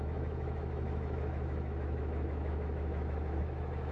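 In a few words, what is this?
diesel engine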